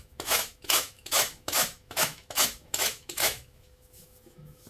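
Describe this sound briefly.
Lemon peel being zested on a flat stainless-steel grater.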